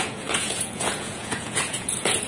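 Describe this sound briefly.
A deck of tarot cards being shuffled by hand: a low rustle of cards sliding against each other, broken by irregular sharper clicks as the cards strike.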